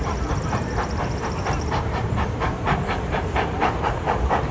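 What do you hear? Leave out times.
Baldwin-built narrow-gauge 4-6-0 steam locomotive (ET&WNC No. 12) working.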